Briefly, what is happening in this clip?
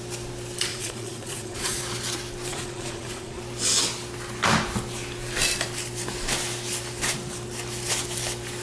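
Scattered clicks and knocks of dishes and tableware being handled at a table.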